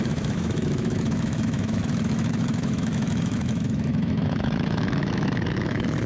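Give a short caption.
Honda mini bike's small engine running hard, heard from on board, its pitch rising and falling with the throttle.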